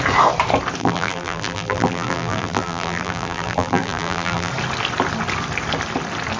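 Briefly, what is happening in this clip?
Wooden spatula stirring a thick bottle gourd and fish curry in a metal pot.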